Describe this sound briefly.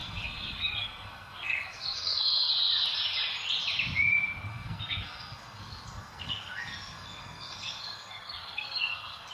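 Several small birds chirping and calling continuously in quick, varied phrases, with three bouts of low rumble under them.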